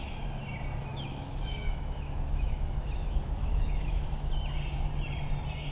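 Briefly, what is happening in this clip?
Turkey yelps.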